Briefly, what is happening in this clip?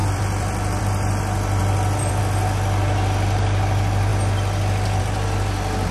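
Compact track loader's diesel engine running steadily while it slowly pulls a rope to pre-tension the pull line in a leaning oak.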